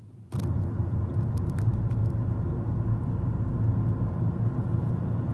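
Steady low rumble of a car heard from inside the cabin, setting in suddenly about half a second in, with a few faint clicks near the start.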